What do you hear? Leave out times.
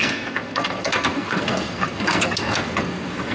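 Sharp metal knocks under a truck where the fuel tank strap bolts are being worked with an impact wrench.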